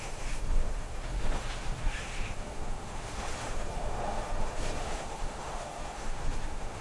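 Wind buffeting the microphone in uneven gusts, over a steady rush of river water.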